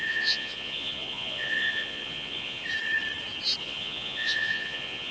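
Steady insect chorus, a continuous high buzz, with a short single-pitch note repeating about every one and a half seconds and a few sharp high chirps.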